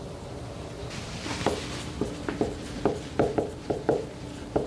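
Dry-erase marker writing on a whiteboard: about a dozen short, quick strokes, starting about one and a half seconds in.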